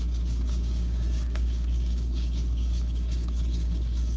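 Baseball cards sliding and rubbing against one another as a stack is flipped through by hand, with a few faint ticks of card edges, over a steady low hum.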